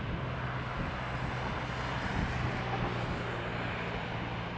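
A Boeing 737-300's jet engines running at taxi power as the airliner rolls along the taxiway: a steady rush with a low hum underneath.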